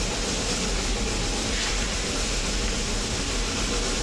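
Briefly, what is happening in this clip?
Steam-hauled train rolling steadily along the track, a continuous low rumble with about three faint brief clicks from the rails.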